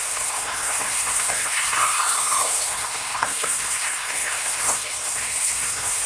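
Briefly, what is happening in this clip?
Pork steaks sizzling in hot oil in a wok, a steady hiss.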